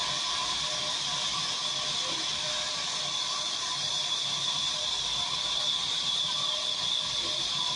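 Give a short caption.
A large vertical band saw ripping a wooden log lengthwise: a steady high whine over a hiss.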